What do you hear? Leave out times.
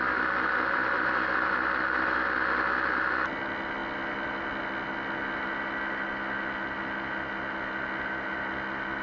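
Paramotor's two-stroke engine and propeller running steadily in flight, mixed with a rushing wind noise.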